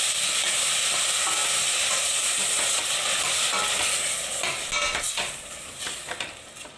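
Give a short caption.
Water hitting hot sautéed vegetables in a stainless-steel pot sizzles and hisses loudly.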